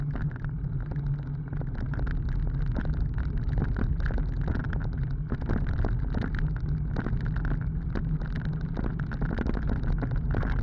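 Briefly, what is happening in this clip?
Bicycle riding along a rough dirt forest track: a steady rumble of tyres on packed dirt and gravel, with frequent rattles and knocks as the bike jolts over bumps.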